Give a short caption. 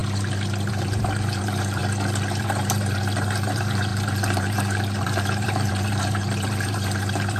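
Beko WMB81341LS washing machine moving water during its rinse.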